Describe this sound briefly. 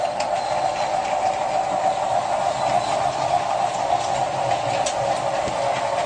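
A steady hum from the powered model train layout, with a few faint clicks.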